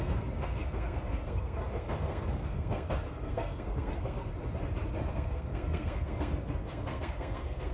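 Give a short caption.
Caboose rolling along the track: a steady, heavy low rumble from the car's running gear, with scattered clicks from the wheels on the rails.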